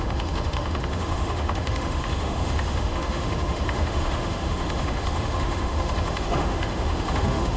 Braunschweig Hauptbahnhof, Gepäcktransportband, rec 2004
Brunswick, Germany